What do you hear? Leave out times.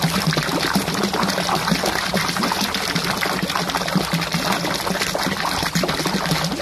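Garden pond fountain pouring a steady stream of water into the pond, splashing continuously.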